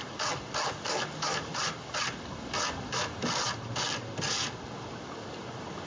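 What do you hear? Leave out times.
Brush strokes spreading two-part epoxy over a plywood lid: scattered soft knocks and handling noise.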